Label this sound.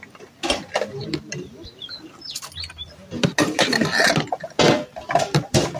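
ladle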